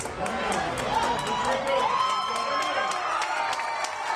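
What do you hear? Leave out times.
Football crowd cheering and yelling, many voices shouting over one another.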